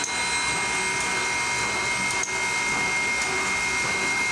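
Southern Railway steam locomotive standing and blowing off steam: a steady loud hiss mixed with an even mechanical whine, broken by three short sharp clicks about two seconds apart.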